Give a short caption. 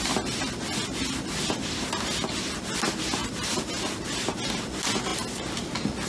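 A cloth wiping a computer monitor: faint, scratchy rubbing in many short, irregular strokes.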